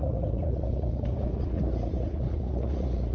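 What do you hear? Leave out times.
Steady low rumble of a sportfishing boat, with a few faint clicks as a hand handles the conventional fishing reel.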